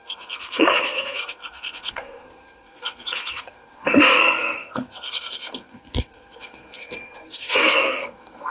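Felt-tip markers scribbling on the crystal-garden tree cutouts: quick runs of short scratchy strokes in several spells, with pauses between.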